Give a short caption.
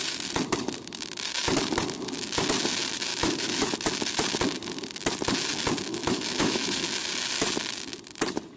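Russkaya Pirotekhnika 'Sady Semiramidy' PC885 firework cake, a 150-shot 1.2-inch battery, firing.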